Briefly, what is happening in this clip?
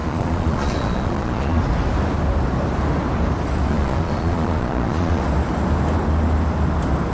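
Steady outdoor background noise: a low rumble with a broad hiss, with a few faint clicks.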